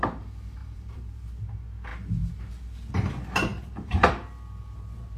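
Two sharp knocks from an overhead kitchen cupboard as a glass bottle is put away. From about two seconds in come four short scraping strokes, about half a second apart, of a stainless box grater on a block of cheese.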